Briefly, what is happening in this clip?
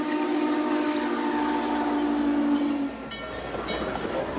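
Norfolk and Western 611, a Class J 4-8-4 steam locomotive, blowing its steam whistle in blasts: a short one.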